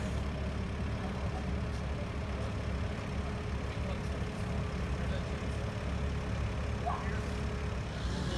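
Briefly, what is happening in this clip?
Diesel engine of a red compact wheel loader running steadily, a low even rumble while it stands chained to the crashed pickup truck, ready to pull it out.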